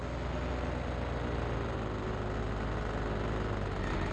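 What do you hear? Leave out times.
Paramotor engine and propeller running steadily in flight, an even engine drone.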